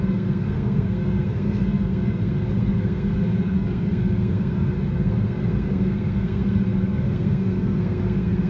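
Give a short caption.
Airbus A320neo engines heard inside the cabin on the ground: a steady low hum with a drone beneath.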